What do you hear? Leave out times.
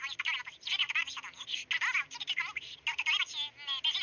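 A person's voice talking almost without a break, thin and tinny as if over a telephone line, with no low end.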